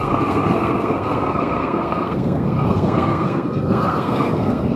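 Backpack propane flame weeder's torch burning steadily and loudly, a continuous rushing roar from the burner.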